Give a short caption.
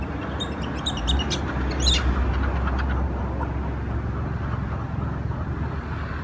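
Outdoor background noise: a steady low rumble.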